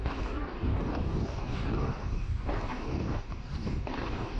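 Mountain bike ridden fast down a dirt trail: a heavy wind rumble on the action-camera microphone, with tyre noise and many short rattles and knocks from the bike over the ground.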